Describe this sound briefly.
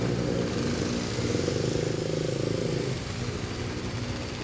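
Motorcycle engines in city traffic.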